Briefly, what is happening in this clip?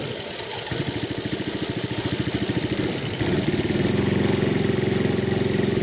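Single-cylinder Valach 60 engine of a large-scale RC Fokker D.VII biplane running with its propeller turning.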